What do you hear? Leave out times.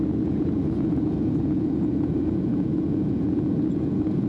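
Boeing 737-800 cabin noise from a window seat over the wing: the CFM56 turbofan engines and airflow in flight make a steady, loud hum with no change.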